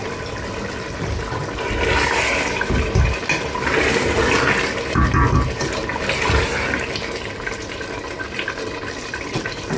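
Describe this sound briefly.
Chicken curry simmering in a stainless steel pot, a steady bubbling hiss.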